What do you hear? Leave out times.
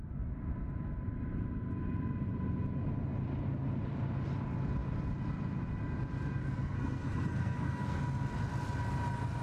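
Several BNSF diesel-electric freight locomotives passing at speed.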